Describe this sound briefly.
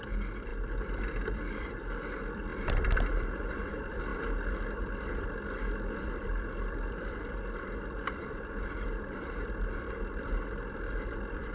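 Steady wind and road rumble picked up by a bicycle-mounted camera while riding.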